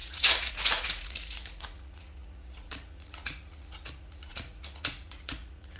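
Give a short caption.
Foil wrappers of 2014 Panini Contenders football card packs crinkling and tearing as the packs are opened by hand, with light clicks of the cards being handled.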